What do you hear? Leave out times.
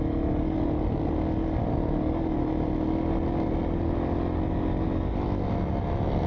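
Dirt bike engine running close up while riding, its pitch rising and falling as the throttle opens and closes.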